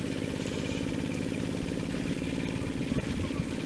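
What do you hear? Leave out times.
Small engine running steadily at a constant speed, with a fast, even putter.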